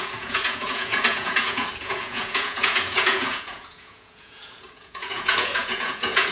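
A utensil stirring salt brine in a plastic bucket to dissolve the salt: a fast run of scraping and knocking against the bucket that stops about three and a half seconds in and starts again a second and a half later.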